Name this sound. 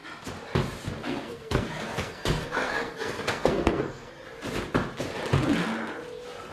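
footsteps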